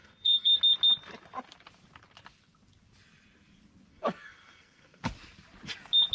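Kidde Nighthawk carbon monoxide detector sounding its alarm: a group of four short, loud, high-pitched beeps, then after a gap of about five seconds another group of four. The four-beep pattern is the signal for carbon monoxide. A couple of handling knocks fall between the groups.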